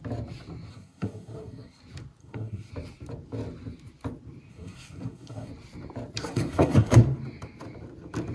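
Small screwdriver driving a servo mounting screw into the pre-drilled plywood servo mount of a model plane's fuselage: faint scraping and clicking of the screw and driver, with a few short squeaks and a louder burst of knocking and rubbing about six and a half seconds in.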